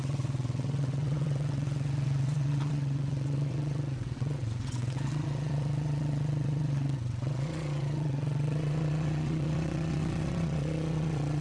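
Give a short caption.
A vehicle engine running steadily while driving, its pitch rising and dipping slightly a few times.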